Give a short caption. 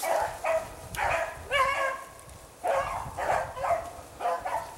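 A pack of rabbit beagles bays in quick, repeated barks as they run a rabbit's scent trail, several voices overlapping.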